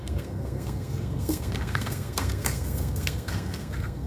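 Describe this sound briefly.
Hands handling and opening a small white cardboard box: scattered light clicks, taps and scrapes of card against card and fingers.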